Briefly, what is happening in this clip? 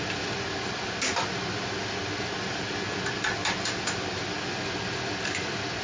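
Eggs being cracked and separated by hand over stainless steel bowls.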